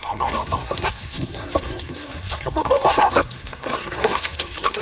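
Chickens clucking, a flock of hens and a rooster giving a string of short calls, loudest about three seconds in.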